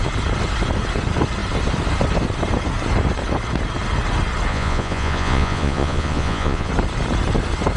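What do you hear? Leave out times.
Steady road noise of a vehicle travelling at motorway speed: an even low rumble of tyres on the road surface, unchanging throughout.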